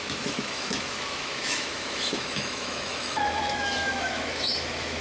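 Light clicks and knocks as a soldering iron and a circuit board are handled over a steady hum, with a brief faint falling tone about three seconds in.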